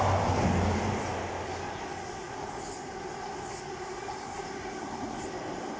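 High Speed Train passing at speed: the MTU-engined Class 43 power car goes by first, loudest with a low engine hum. Then its Mark 3 coaches follow in a steady rush of wheels on rail, with a click about once a second as the bogies pass.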